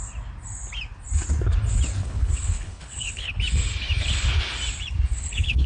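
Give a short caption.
Young chickens peeping in short, falling chirps, scattered through.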